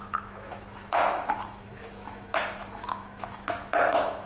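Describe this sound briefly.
Crisp food being bitten and chewed close to a lapel microphone: irregular sharp crunches and crackles, a dozen or so, over a steady low electrical hum.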